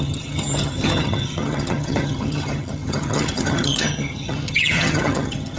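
Budgerigar moving about in a wire cage: faint scattered clicks over a low background rumble, then a short chirp and a low thump together about five seconds in.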